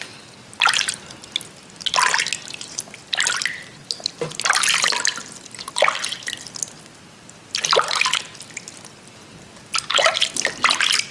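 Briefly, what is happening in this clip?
Hands being washed in a bucket of water, rubbing muddy earth off the skin.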